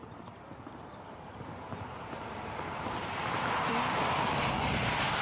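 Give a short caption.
A road vehicle approaching.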